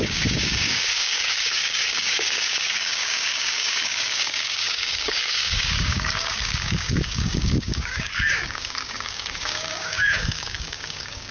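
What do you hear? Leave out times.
Chicken pieces and potato wedges frying in hot oil in open pans over a fire.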